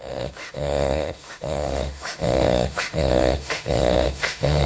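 French bulldog reverse sneezing: a rapid, rhythmic run of loud snoring, rasping pulls of air drawn in through the nose, about one and a half a second. The sound comes from sudden, jerky inhalations, a reflex that is rarely a sign of illness.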